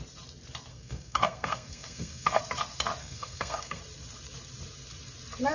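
Sliced green onion and garlic sizzling in sesame oil in a nonstick frying pan, stirred with a wooden spatula that scrapes across the pan in several short strokes.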